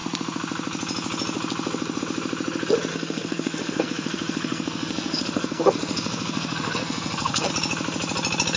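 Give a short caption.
Small homemade tractor's engine running steadily with a fast knocking beat while hauling a load of timber planks.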